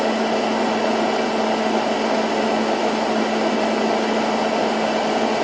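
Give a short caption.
Two 80mm 12V computer case fans running steadily, blowing air with an even whir and a low hum.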